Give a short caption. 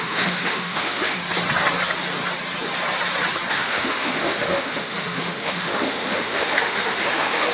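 High-pressure washer wand spraying a car, a steady hiss of water jet and spray with a faint low hum underneath.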